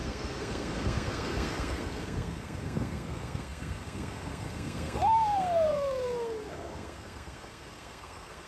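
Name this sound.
surf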